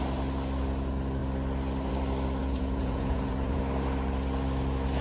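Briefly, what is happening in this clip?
A boat's engine running steadily, a low even drone with a hum of several tones.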